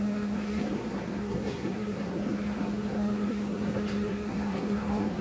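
Steady machine hum with one constant low drone, unchanging throughout, with a few faint clicks over it.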